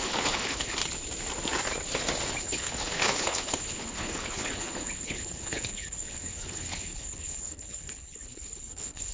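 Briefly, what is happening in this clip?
Steady high-pitched drone of insects.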